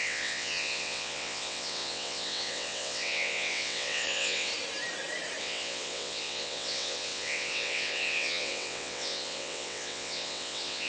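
Forest ambience: birds calling again and again in short bursts over a steady background hiss.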